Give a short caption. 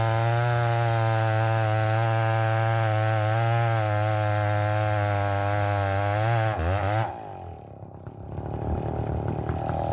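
McCulloch Mac 850 two-stroke chainsaw cutting through a bluegum log at full throttle, its pitch rising and falling under the load.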